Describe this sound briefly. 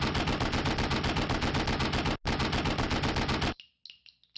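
Machine gun firing long rapid bursts of evenly spaced shots.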